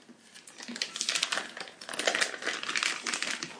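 Crinkling and rustling of something crinkly being handled, in irregular bursts, busiest from about a half to three seconds in.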